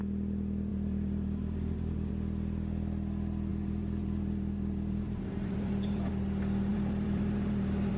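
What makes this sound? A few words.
car engine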